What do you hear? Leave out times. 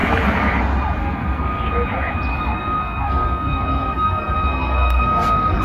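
Fire apparatus siren sounding as it approaches.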